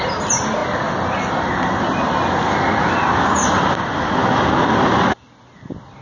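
Road noise of a passing vehicle, a steady hiss that grows slowly louder and then cuts off abruptly about four and a half seconds in. A bird chirps briefly twice over it.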